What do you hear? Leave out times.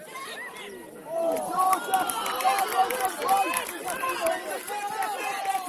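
Many overlapping voices of players and spectators shouting and calling across a football pitch.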